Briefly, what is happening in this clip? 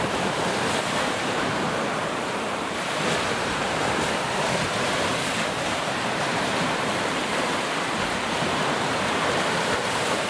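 Ocean surf washing onto a beach: a steady rush of breaking waves and spreading foam that swells and eases gently.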